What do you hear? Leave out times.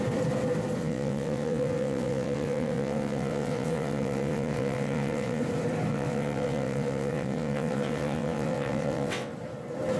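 Propane burner under a large boil pot running steadily: a loud, even rush of flame with a constant hum, the seasoned water at a boil.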